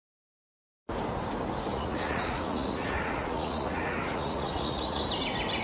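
Songbird singing a string of varied high, quick phrases, with rapid trilled notes toward the end, over a steady outdoor background hiss; it starts abruptly about a second in.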